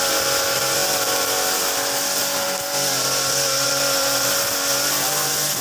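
Backpack brush cutter's Mitsubishi engine running at cutting speed, its nylon trimmer line spinning and whirring through grass. The engine note holds steady, dipping briefly about two and a half seconds in and again near the end.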